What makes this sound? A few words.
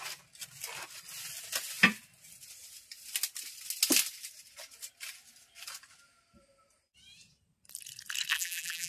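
firewood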